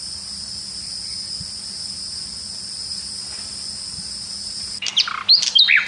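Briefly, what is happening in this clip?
Small songbirds calling in a varied sequence.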